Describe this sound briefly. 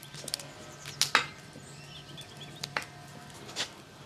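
Wooden spoon knocking and scraping against a large iron wok-shaped pan as a block of butter is pushed around to melt, with a light sizzle underneath. About ten sharp, irregular knocks.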